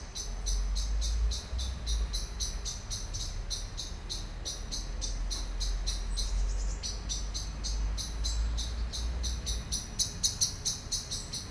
cologne, lütticherstrasse, amsel
amsel aufgeregt schimpfend fliegt von baum zu baum, im hintergrund fahrradfahrer und fussgänger auf dem bürgersteig, morgens
soundmap nrw: social ambiences/ listen to the people - in & outdoor nearfield recordings